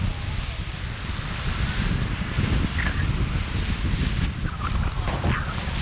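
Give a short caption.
Wind buffeting the camera microphone in flight on a tandem paraglider: a steady, loud low rumble.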